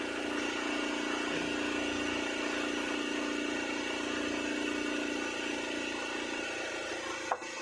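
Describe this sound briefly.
A small engine running steadily, a constant hum with several held tones.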